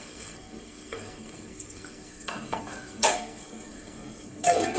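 Wooden spatula stirring chopped vegetables in a metal kadai, with light knocks against the pan. There is a sharp clank about three seconds in and a louder, briefly ringing clank of pan on metal near the end.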